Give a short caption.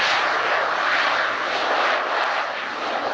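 Kawasaki T-4 trainer's twin turbofan engines.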